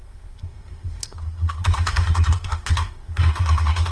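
Typing on a computer keyboard: a single keystroke, then two quick runs of keystrokes, the second near the end, as a search term is entered.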